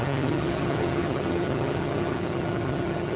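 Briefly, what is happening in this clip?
Table saw with a dado stack running freely at speed, not yet cutting.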